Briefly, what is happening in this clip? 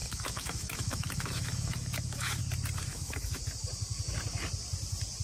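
A small engine running steadily with a fast, even chugging, likely a pump engine draining water. Insects buzz steadily above it.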